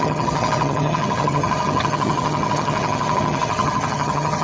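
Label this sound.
tiller engine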